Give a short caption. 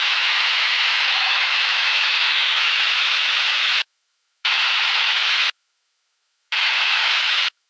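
Three bursts of hiss on the aircraft's radio and intercom audio.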